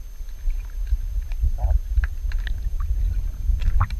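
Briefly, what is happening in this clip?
Muffled underwater sound through a GoPro's waterproof housing in a river: a steady low rumble of moving water with scattered small clicks and ticks.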